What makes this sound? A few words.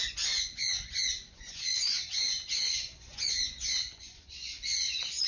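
birds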